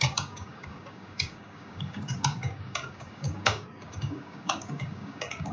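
Computer keyboard typing: irregular keystroke clicks, some in quick runs of two or three, with short pauses between.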